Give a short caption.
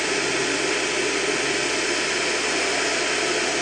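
Shop vacuum switched on.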